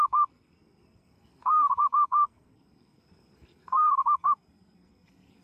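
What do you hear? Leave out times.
Wild zebra dove (perkutut) cooing.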